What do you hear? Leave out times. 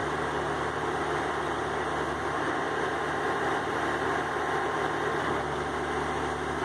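John Deere 310SG loader backhoe's diesel engine running at raised speed while the backhoe and loader hydraulics are worked.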